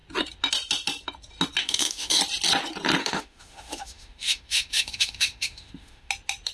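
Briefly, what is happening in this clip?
Toy wooden and plastic play-food pieces clacking together and being cut apart with a toy wooden knife on a plastic cutting board: bursts of rapid clicks and knocks with short pauses between.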